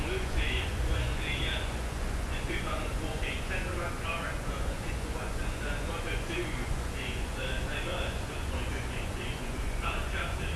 bob smith spring cup ... 600cc group A practice ... luhd pm-01mics to zoom h5 ...
Scarborough, UK, 22 May 2021, 09:35